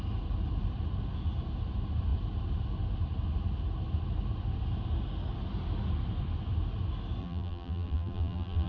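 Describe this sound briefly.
Steady low rumble of city street traffic and vehicle engines, with no distinct events.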